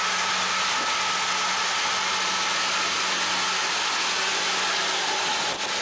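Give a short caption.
Kubota ARN460 combine harvester running steadily while it harvests rice.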